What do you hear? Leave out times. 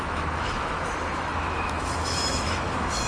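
Class 03 diesel shunter running with a steady low engine rumble as it hauls a rake of empty wagons.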